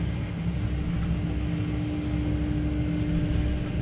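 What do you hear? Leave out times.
Cable car running: a steady low rumble and hum.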